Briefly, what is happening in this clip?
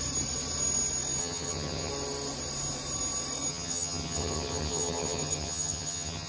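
Hurco VMX64/40T CNC vertical machining centre running a program with its spindle turning: a steady machine hum and hiss, with pitched cutting tones coming and going.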